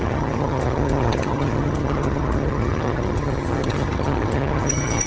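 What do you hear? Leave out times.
Steady rush of wind and road traffic noise while riding a bicycle along city streets, heaviest in the low end.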